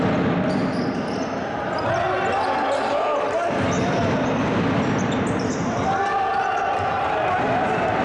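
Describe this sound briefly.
Live game sound in a large hall: a basketball dribbling on the wooden court under continuous voices from the players and the stands.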